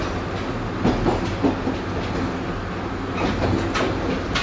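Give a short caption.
JR West 103 series electric commuter train running, heard from inside the passenger car: a steady rumble and hum with the wheels clacking over rail joints again and again.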